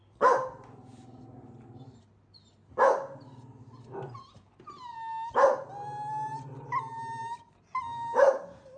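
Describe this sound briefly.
Blue Staffordshire Bull Terrier vocalising.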